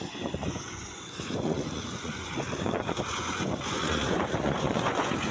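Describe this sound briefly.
Wind buffeting the microphone in uneven gusts, over a farm tractor's engine as the tractor passes close by and pulls away.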